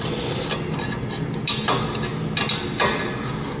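A steel spanner clinking against bolts and a steel brake-adapter bracket as the bolts are fitted by hand. There is a brief rustling hiss at the start, then four sharp metallic clinks over the last two and a half seconds.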